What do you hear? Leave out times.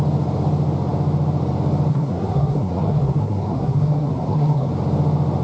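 Underfloor MAN D2876 straight-six diesel generator set of a Class 769 bi-mode train running steadily while the train travels at speed, heard inside the passenger coach above it.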